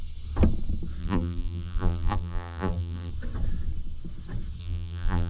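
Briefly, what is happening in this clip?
Scattered knocks and clicks of a man climbing a stepladder and handling a wooden rafter board, wood bumping against the frame.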